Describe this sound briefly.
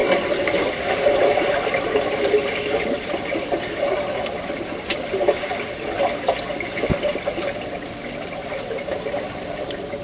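Muffled underwater sound in a swimming pool: swimmers with fins churning the water and bubbling, over a steady hum.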